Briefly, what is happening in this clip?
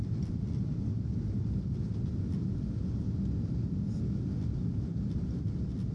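Steady cabin noise inside an Airbus A340 climbing after takeoff: the deep, even drone of its four jet engines and the rush of air past the fuselage.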